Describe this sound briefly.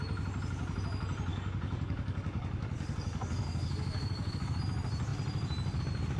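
Motorcycle engines running steadily amid passing road traffic, with a low, fluttering engine hum throughout and faint voices.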